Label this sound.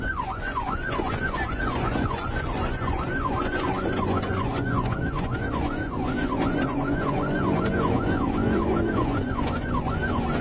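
siren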